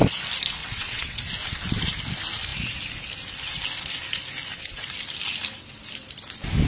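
Water splashing and trickling as chopped Chinese kale leaves are washed by hand and drained in a perforated plastic basket. A loud low rumble of handling comes near the end.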